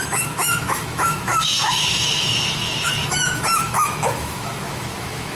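Young bulldog puppies giving a quick run of short, high yips and squeals as they scuffle together, with one longer, higher squeal about one and a half seconds in.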